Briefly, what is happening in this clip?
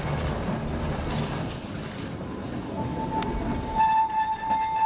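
Philadelphia Nearside streetcar 6618 rolling past on curved track, with a steady rumble of wheels and motors.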